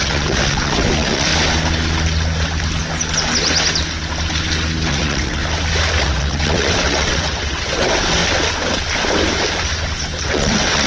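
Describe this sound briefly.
Creek water rushing and splashing through a breached beaver dam, with irregular splashes throughout.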